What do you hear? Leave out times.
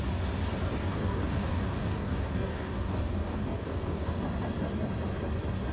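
Freight cars of a long manifest train rolling past at track side: a steady, loud noise of steel wheels running on the rails.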